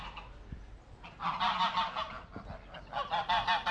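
Poultry calling loudly in two bouts of rapid, repeated cries, each about a second long, the first about one and a half seconds in and the second near the end.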